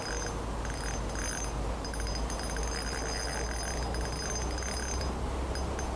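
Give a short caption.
Spinning reel whirring in short bursts, with high metallic ringing, as a hooked chub is played and reeled in on a bent rod. Low wind rumble underneath.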